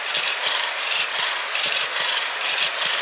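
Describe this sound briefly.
Brown mackerel tabby cat purring steadily while lying relaxed, a sign of contentment.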